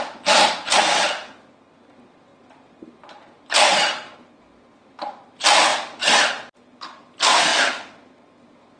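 Cordless impact driver with a half-inch socket backing out the bolts of a Hypro D50 diaphragm pump's top accumulator cover, in a series of short bursts of under a second each.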